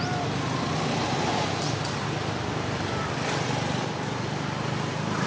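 Steady outdoor background noise, with a few faint short squeaks or chirps.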